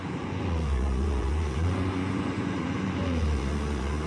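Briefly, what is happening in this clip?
Komatsu PC200-8 excavator's six-cylinder turbo-diesel engine running while the arm and bucket are worked.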